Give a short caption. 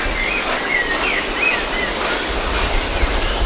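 Outdoor ambience of birds calling in short, gliding chirps.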